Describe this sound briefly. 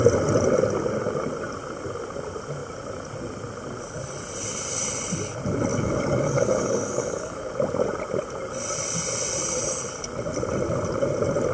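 Scuba diver breathing through a regulator underwater, heard through the camera housing.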